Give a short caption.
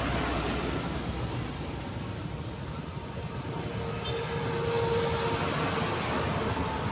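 Street traffic dominated by a Hino diesel cargo truck driving slowly past.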